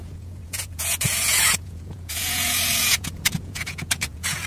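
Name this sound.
cordless screwdriver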